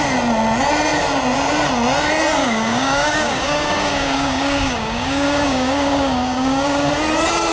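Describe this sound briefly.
Small glow-fuel (nitro) engine of an RC snowmobile, revving up and down again and again as the sled is driven over snow.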